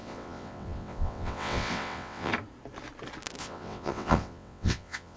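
Cardboard hobby boxes and their plastic wrap being handled: a quiet rustle with a few short taps as the boxes knock against each other and the table.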